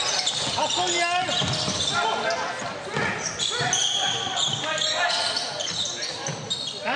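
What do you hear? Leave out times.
A basketball being dribbled on a hardwood gym floor during play, with the voices of players and onlookers in the gym.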